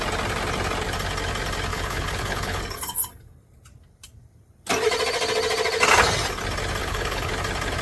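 Ford F-250 pickup engine idling, shut off about three seconds in, then restarted on its newly fitted starter about two seconds later; it catches with a brief flare and settles back to a steady idle. The owner feels the new starter isn't quite right, perhaps a terminal not tight enough.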